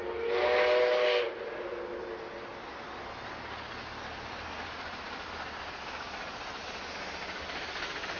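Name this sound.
steam train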